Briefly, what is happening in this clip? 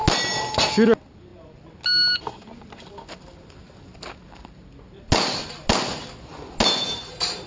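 Pistol fire from a CZ 75 SP-01 Shadow in fast strings of shots, with steel targets ringing after hits.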